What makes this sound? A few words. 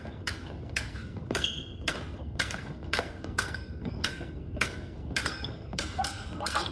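fencing foil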